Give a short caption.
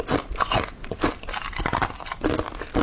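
Hard clear ice cubes crunching and clicking in a rapid, irregular run of sharp snaps.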